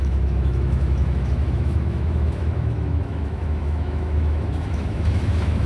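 Cabin sound of a New Flyer XDE40 diesel-electric hybrid bus driving: a steady low rumble from its Cummins ISL9 diesel and drivetrain, mixed with road noise. A faint higher tone joins it for a couple of seconds about two seconds in.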